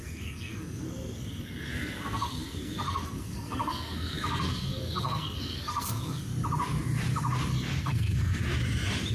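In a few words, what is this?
bird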